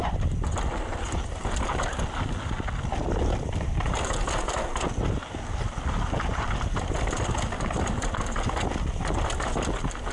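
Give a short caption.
Trek Session downhill mountain bike ridden fast over a rough, rooty trail: tyres and frame clattering with a constant stream of knocks and rattles, under wind rushing on the microphone.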